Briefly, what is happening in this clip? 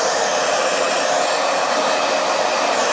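Keratin Complex heat therapy hair dryer blowing steadily.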